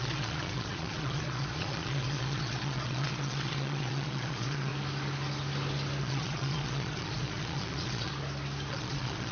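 Aquarium filtration running steadily: water splashing and bubbling at the surface of an open display tank, over a constant low hum from the pump.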